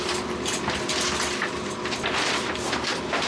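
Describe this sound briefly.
Irregular light clicks and clinks of hands fitting a shower head and hooking a shower curtain onto metal hooks along a curtain rod, over a steady hum.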